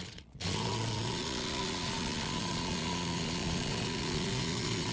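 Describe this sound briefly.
Electric reciprocating saw running steadily as it cuts through the rubber sidewall of a large, thick tractor tire.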